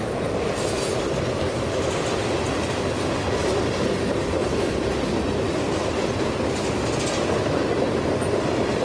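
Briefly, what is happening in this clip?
Freight cars of a long mixed freight train rolling past slowly and close by: a steady rumble of steel wheels on rail, with repeated clicking as the wheels pass over the track.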